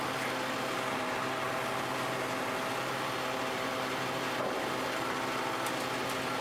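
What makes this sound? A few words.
hydraulic power unit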